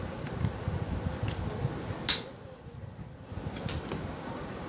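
Clear plastic blister pack handled and pried open by hand to free a USB pen drive: a few small clicks and crackles of the plastic, with one louder snap near two and a half seconds in, over a steady low background hum.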